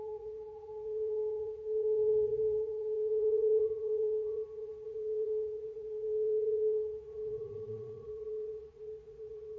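Crystal singing bowl sung by a mallet circling its rim: one steady, nearly pure tone that swells and ebbs in slow waves.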